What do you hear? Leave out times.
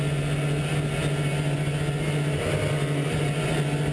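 Ski-Doo MXZ 380 snowmobile's two-stroke engine running at a steady trail cruise.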